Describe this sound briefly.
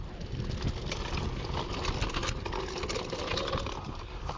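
Mountain bike riding downhill on a dirt trail: tyres rolling over the ground and the bike clattering and rattling over bumps in a constant stream of irregular knocks.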